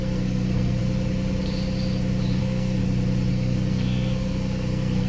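The 2011 VW Routan's 3.6-litre Pentastar V6 idling with a steady, even hum, heard from inside the cabin.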